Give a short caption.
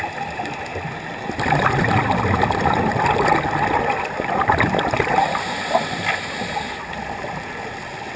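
Scuba regulator breathing heard underwater through a GoPro housing.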